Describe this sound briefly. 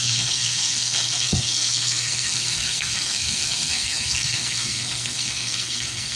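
Hot oil sizzling steadily in a frying pan as seafood fries in it.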